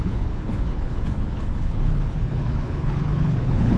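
Busy city street ambience: steady road traffic noise from passing vehicles, with a low engine hum building near the end.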